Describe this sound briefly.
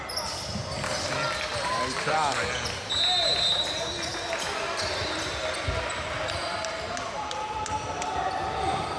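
A basketball bouncing on a hardwood gym floor amid indistinct voices of players and spectators, echoing in a large gymnasium.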